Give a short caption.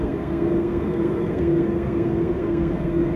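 AM class electric multiple unit running, heard inside the carriage: steady rumble of wheels on rail under a constant electric whine.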